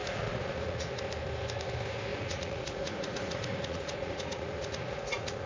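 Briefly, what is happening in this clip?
Pulse repair welder firing short arc pulses as filler wire is tacked into a thin metal seam, a quick uneven series of sharp clicks over a steady hum.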